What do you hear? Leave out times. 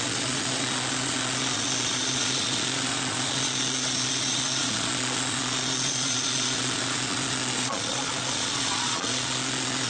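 Metal clanks and knocks, spaced irregularly, as circular saw blades and a steel arbor shaft are handled and changed on a gang rip saw.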